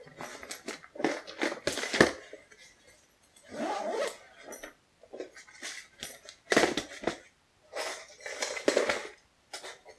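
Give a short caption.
Fishing tackle being handled and packed.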